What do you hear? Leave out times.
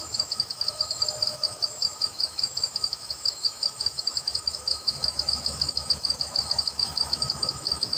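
A high, fast-pulsing insect drone runs throughout.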